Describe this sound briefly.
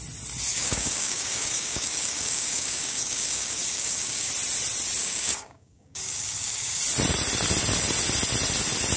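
Hawkins pressure cooker whistling: steam hissing out under the lifted weight valve, a loud high hiss in two long releases with a short silent break between them. These are the two whistles that tell the pulao rice inside has reached pressure and is cooked.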